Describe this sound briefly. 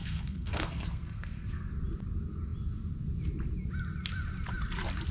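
Birds calling outdoors.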